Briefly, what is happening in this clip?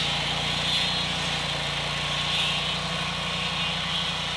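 Lucas Mill swing-blade sawmill running steadily under load, its engine driving the circular blade through a log. The sound shifts abruptly a few times.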